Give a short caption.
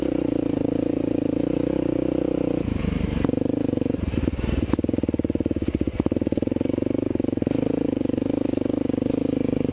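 Husqvarna TE511 dirt bike's single-cylinder four-stroke engine running at a steady trail pace, its pitch wavering slightly with the throttle, with a few brief knocks along the way.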